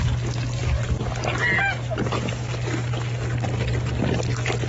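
Goats chewing bananas, with scattered soft crunches and mouth clicks. A short high-pitched animal call comes just under two seconds in, over a steady low hum.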